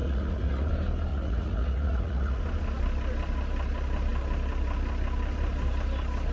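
Vehicle engine running steadily with a low drone that shifts slightly in pitch about two and a half seconds in.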